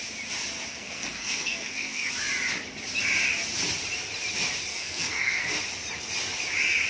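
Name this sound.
bird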